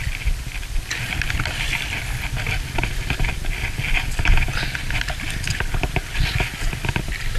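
A hooked sea bass being played at the surface near the rocks: irregular splashes and small clicks over a low rumble of wind or handling on the microphone, with a sharp knock about four and a half seconds in.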